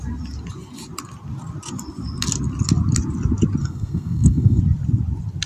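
A beagle chewing raw chicken bone: irregular sharp crunches and cracks as the bone breaks between its teeth, over a low rumble.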